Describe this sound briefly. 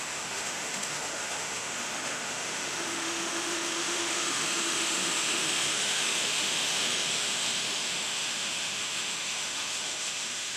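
HO scale model train rolling along the layout's track against a steady hiss of indoor background noise.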